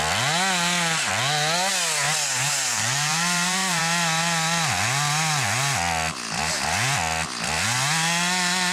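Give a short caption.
Two-stroke chainsaw cutting into the base of a large tree at full throttle, its pitch sagging and recovering as the chain loads up in the wood.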